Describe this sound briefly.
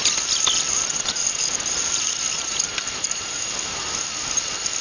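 MakerBot Replicator 2 3D printer running, its stepper motors whining in a thin wavering tone as the extruder head moves.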